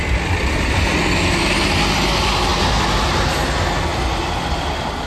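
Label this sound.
bus engine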